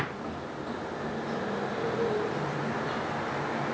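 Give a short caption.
Steady background hum and hiss of room noise.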